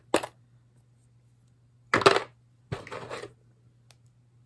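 Costume jewelry clattering as pieces are picked through and set down: a sharp click just after the start, then two short bursts of rattling about two and three seconds in, the first the loudest. A low steady hum runs underneath.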